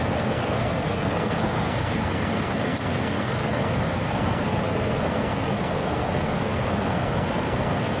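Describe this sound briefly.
HVAC air handler running with its blower on: a loud, steady rush of air and fan noise.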